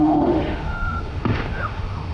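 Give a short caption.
Birds calling outdoors.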